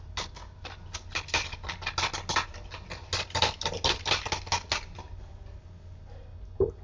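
Boxer puppy lapping from a stainless steel bowl: a fast run of sharp, wet clicking laps lasting about five seconds, then one knock near the end.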